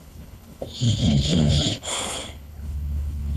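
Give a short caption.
English bulldog snoring and snorting through its short muzzle as it dozes off sitting up.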